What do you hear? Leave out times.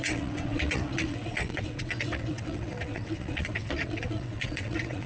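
Irregular metallic clicking of a hand wrench working loose the 12 mm mounting bolts of a truck's brake booster (hydrovac), over a steady low hum.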